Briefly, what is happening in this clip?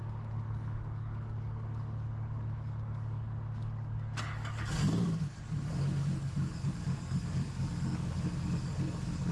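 A 2016 Sea-Doo RXP-X jet ski's freshly rebuilt engine running on its trailer at the ramp, now firing on all cylinders after a clogged injector was replaced. It idles steadily.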